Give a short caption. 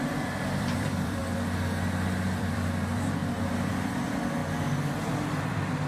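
Tracked hydraulic excavator's diesel engine running steadily under load while it digs with the bucket.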